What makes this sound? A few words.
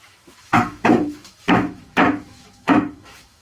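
cordless drill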